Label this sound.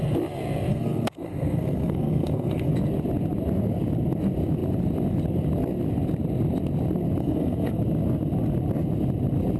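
motocross bike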